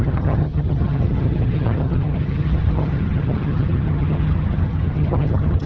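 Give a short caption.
Strong wind buffeting the microphone in a steady low rumble, with sea water washing against the rocks.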